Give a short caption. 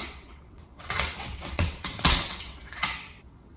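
A chef's knife cracking and cutting through Caribbean spiny lobster shells on a wooden cutting board: a long, irregular run of sharp cracks, crunches and knocks on the board.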